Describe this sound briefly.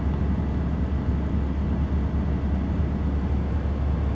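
Cummins M11E inline-six diesel engine of a 1998 Gillig Phantom transit bus, heard from inside the passenger cabin as the bus drives: a steady low drone.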